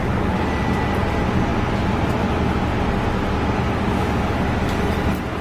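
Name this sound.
machinery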